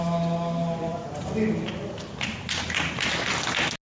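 A man singing a Javanese tembang holds a long note that ends about a second in. From about halfway, the audience breaks into clapping.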